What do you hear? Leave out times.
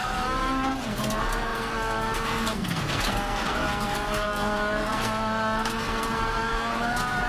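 Honda Civic Type-R rally car's four-cylinder engine at high revs, heard from inside the cabin. It climbs and drops sharply at each gear change.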